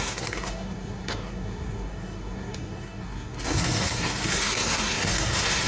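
Plastic packaging rustling and crinkling as a food storage container is handled, starting a little past halfway with many quick crackles. Before that, only a faint hiss and a single light click.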